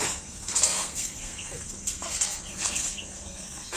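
Nylon mesh of a hanging net cage rustling and scraping in short bursts as it is handled and adjusted, with faint bird chirps behind.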